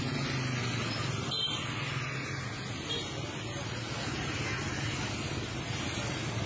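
Steady street traffic noise from passing vehicles, with a short click about one and a half seconds in.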